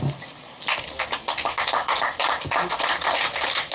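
A small seated audience applauding, many separate hand claps. The clapping starts about a second in and keeps going.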